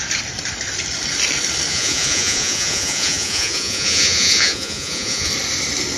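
Small wood-pellet burner stove burning, with chicken cooking dry in the pot on top: a steady hiss with faint crackles. A sharp metal clink about four and a half seconds in as a hand works at the pot.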